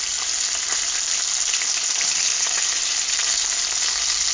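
Small fish and potato pieces sizzling steadily as they fry in hot oil, stirred with a spatula.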